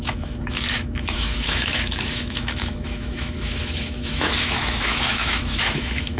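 Paper food wrapper and a napkin or condiment packet being handled: a run of rustling and crinkling with bits of tearing.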